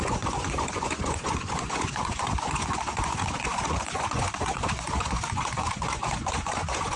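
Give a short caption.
Hoofbeats of a ridden horse on a paved road: a rapid, even clatter of hooves striking asphalt at a fast gait.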